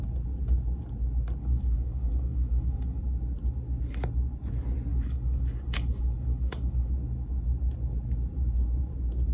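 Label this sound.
pen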